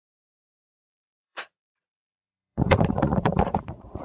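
A single sharp click, then about three seconds in a very loud burst of rapid crackling snaps lasting over a second: a dead short arcing at the mains output of a 2000 W 230 V voltage regulator feeding a PCB preheater, the short that trips the fuses.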